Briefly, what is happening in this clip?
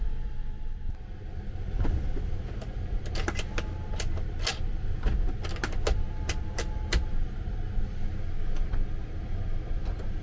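Steady low rumble inside a Sunrise Express sleeper-train compartment.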